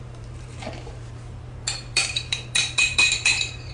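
A metal spoon clinking against the inside of a glass jar while scooping out sauce: after a quiet start, a quick run of about eight sharp, ringing clinks in the second half.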